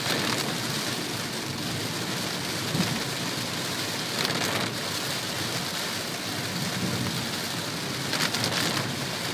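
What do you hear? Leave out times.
Heavy rain beating on the roof and windscreen of a moving vehicle, heard from inside the cabin: a steady wash of noise with occasional brief louder spatters.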